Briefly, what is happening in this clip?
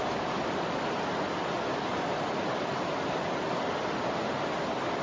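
Heavy rain pouring down steadily onto a sheet roof: a dense, even hiss.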